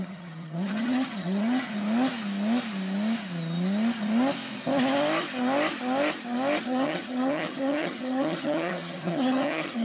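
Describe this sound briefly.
BMW E28 doing a burnout.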